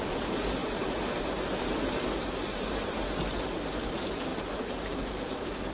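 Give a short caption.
Steady rain falling, with a few sharper drop ticks here and there.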